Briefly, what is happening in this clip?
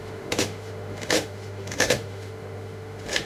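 Kitchen knife chopping onion on a wooden cutting board.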